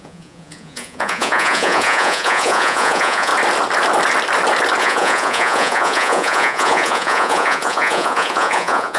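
A short burst of audience laughter, then a room full of people breaking into applause about one and a half seconds in. The clapping is loud and steady and begins to die away near the end.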